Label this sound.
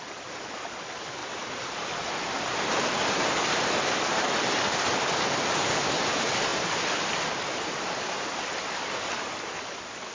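rushing noise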